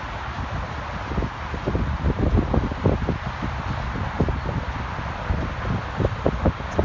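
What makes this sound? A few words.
wind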